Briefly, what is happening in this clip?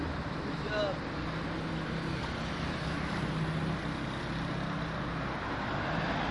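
Roadside traffic on a highway.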